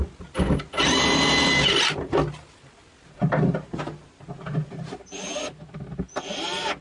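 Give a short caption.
Ryobi cordless drill working through a wooden drawer front to fit a handle.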